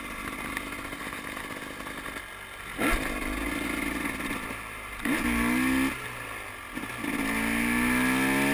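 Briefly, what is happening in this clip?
2012 KTM 300 XC-W two-stroke single-cylinder dirt bike engine under way, its note rising and falling as the throttle opens and closes.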